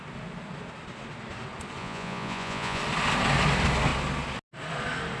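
Small DC clip fan running off a power bank: a steady whir of the motor and plastic blades with rushing air, swelling about two and a half seconds in. The sound cuts out for an instant near five seconds.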